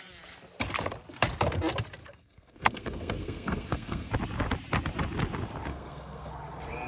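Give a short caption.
Knocks and clatters of fishing gear being stowed on the deck of a bass boat, the rod and the bow-mounted trolling motor put away.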